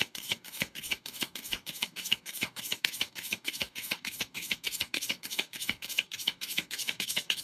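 A tarot deck being shuffled by hand: cards slapping and riffling together in a quick, even rhythm of about five strokes a second, the reader drawing a clarifying card.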